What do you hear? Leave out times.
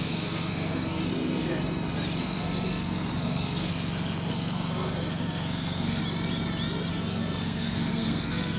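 Small electric RC helicopter in flight: a steady low rotor hum with a faint, higher motor whine that wavers up and down as the throttle changes.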